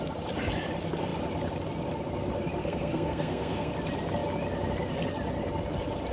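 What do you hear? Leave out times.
A sailing yacht's inboard engine running steadily, an even hum, with wind and water noise around it.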